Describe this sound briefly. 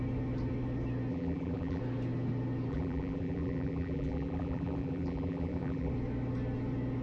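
Crab fishing boat's engine running with a steady, even drone.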